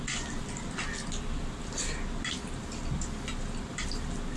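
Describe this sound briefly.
Wet smacks and squishes of rice being mixed by hand on a steel plate and eaten with the fingers: scattered sharp, moist clicks.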